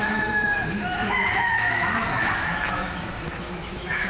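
A rooster crowing: a long held call about a second in, and another crow starting near the end.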